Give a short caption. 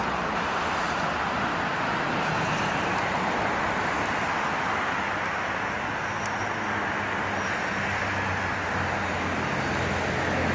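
Steady low vehicle rumble with a noise haze over it, its low drone shifting a little in pitch but never stopping.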